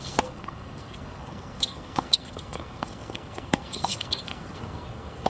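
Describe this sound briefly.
A tennis point on an outdoor hard court.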